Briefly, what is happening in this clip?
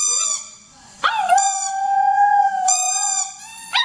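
Maltese puppy howling in two long, steady notes, copying her squeaky toy.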